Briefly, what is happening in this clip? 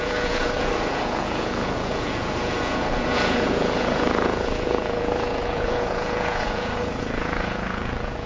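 Airbus Helicopters H135 air ambulance running, rotor and Fenestron tail rotor at flight power, as it lifts off, hovers low and flies away.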